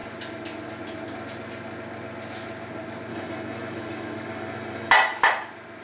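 Food processor motor running steadily, blending a vegan burger mixture. Two sharp clatters come about five seconds in.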